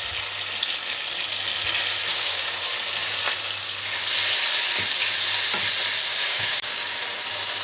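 Sambal chili paste sizzling in hot oil in a small nonstick frying pan while it is stirred with a wooden spatula. The sizzle is a steady hiss that swells for a couple of seconds around the middle, then settles back a little.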